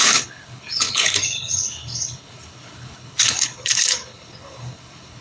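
Plastic cases of carbide lathe inserts being handled and slid on a rough surface: a brief loud scrape at the start, then a few quick, light plastic clicks a little past the middle.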